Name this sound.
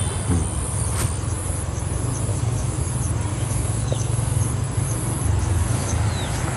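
insects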